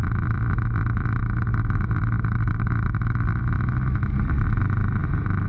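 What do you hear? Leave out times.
Motorcycle engine running at a steady, easy cruising speed through town, a constant low hum under a steady rush of wind and road noise at the camera.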